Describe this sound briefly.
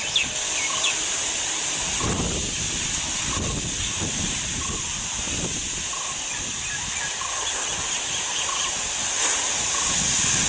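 Outdoor ambience: wind gusting on the microphone in low rumbles under a steady high hiss, with repeated short bird chirps and calls throughout.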